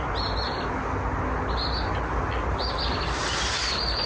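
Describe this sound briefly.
Baby chicks peeping: a fast, continuing run of short, high, falling peeps.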